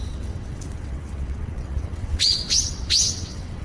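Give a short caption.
Brown-eared bulbul calling loudly.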